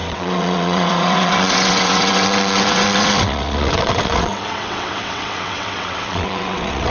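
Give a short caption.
Porsche 911 Carrera (991.2) twin-turbo 3.0-litre flat-six with a titanium exhaust, heard from inside the cabin.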